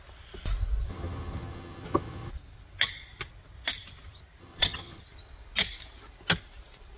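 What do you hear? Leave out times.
An axe chopping wood.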